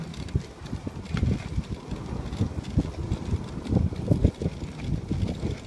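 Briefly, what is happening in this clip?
Dogsled running over a packed-snow trail.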